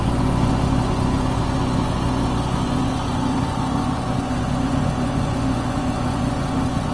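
Nissan Z Proto's twin-turbo V6 idling steadily, heard up close at the exhaust tip: an even, low engine tone with no revving.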